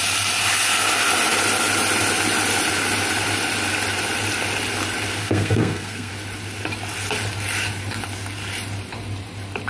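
Water poured into a hot pot of fried chicken and carrots, hissing and sizzling loudly about half a second in, then slowly dying down as the broth starts to bubble. Two sharp knocks come about five and a half seconds in, with lighter clicks of a spatula later.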